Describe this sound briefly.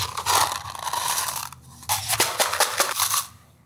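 Small plastic zip bags crinkling as they are handled and emptied, with small steel spring washers and nuts rattling into paper cups. Underneath is a low steady hum.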